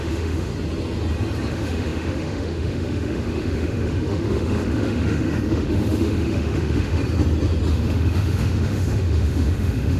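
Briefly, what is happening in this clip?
Double-stack intermodal train's well cars rolling past on steel wheels: a steady low rumble of wheels on rail, with brief higher-pitched wheel squeals a couple of times.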